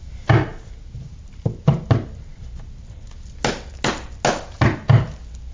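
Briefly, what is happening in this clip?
Sharp knocks and taps of objects being handled on a tabletop.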